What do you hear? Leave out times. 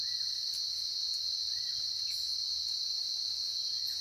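Steady high-pitched chorus of crickets chirring.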